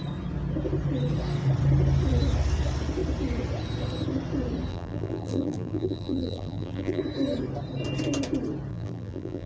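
Domestic pigeons cooing, a steady run of short, low coos over a faint low hum.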